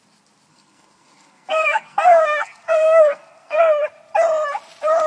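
Four-month-old bluetick beagle pup baying on a rabbit's track: about six short, high-pitched barks in an even rhythm, starting about one and a half seconds in.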